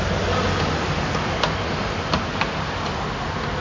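A few light, sharp clicks and ticks over a steady low background rumble.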